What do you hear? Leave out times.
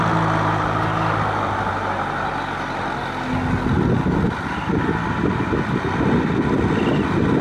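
Kubota M6040SU tractor's diesel engine working under load while pulling a rotary tiller through dry soil.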